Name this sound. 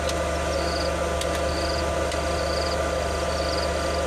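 insect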